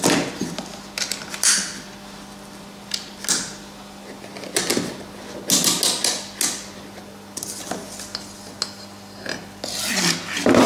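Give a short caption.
Handling noises: scattered clicks and knocks as the small wooden charger board with its aluminium heatsink, its wires and crocodile clips are handled and set down.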